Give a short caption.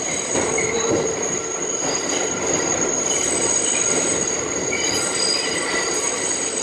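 New York City subway 6 train's steel wheels squealing against the rails, heard from inside the car: several shrill tones that come and go and shift in pitch over the train's running noise.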